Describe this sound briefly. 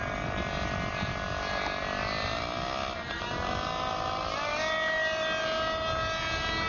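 Motor of a depron foam RC MiG-29 model whining in flight. Its pitch swoops down and back up several times as the plane passes and the throttle changes.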